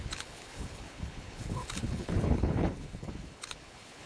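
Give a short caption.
Wind buffeting the microphone outdoors.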